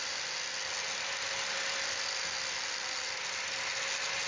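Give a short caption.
A power tool working metal, running steadily with a loud even hiss over a steady hum.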